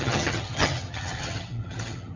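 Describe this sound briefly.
Plastic packaging bags rustling and crinkling as parts are handled.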